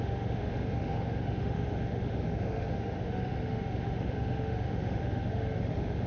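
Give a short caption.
Helicopter engine and rotor noise, heard from aboard.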